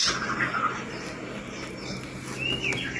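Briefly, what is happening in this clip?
Black-browed reed warbler singing.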